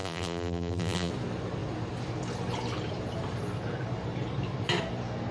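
Last drips of water falling from a mug into a ceramic bowl of water just after pouring, faint, with two short light knocks about a second in and near the end.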